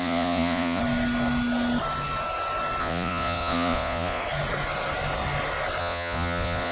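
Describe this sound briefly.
Large enclosed 3D printer starting a print: its fans run with a steady rush while the stepper motors hum in held tones as the build plate lifts and the axes home.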